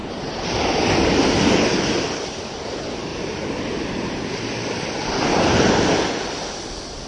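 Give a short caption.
Small sea waves breaking and washing up a sandy beach.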